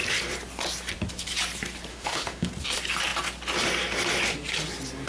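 Card stock being handled on a cutting mat: the cut template and trimmed-off scraps slid and lifted, giving irregular light rustles and scrapes of stiff paper, with a sharper one near the end.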